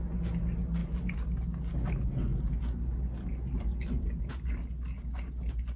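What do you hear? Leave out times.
A person biting into and chewing a KFC spicy crispy fried chicken sandwich.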